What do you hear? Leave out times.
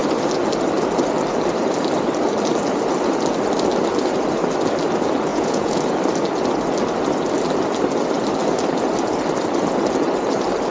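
Rain falling steadily on a wet street: an even rushing hiss with the fine tick of individual drops.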